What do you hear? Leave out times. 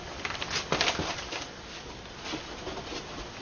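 Scattered light clicks, taps and rustles of a car door's window glass and inner parts being handled as the glass is worked into its channel.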